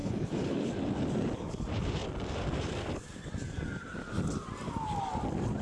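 Wind buffeting the microphone over outdoor street and crowd noise. About three seconds in the sound changes abruptly, and a single thin whine slides slowly down in pitch for about two seconds.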